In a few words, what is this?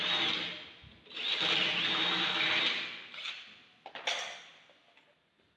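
cordless drill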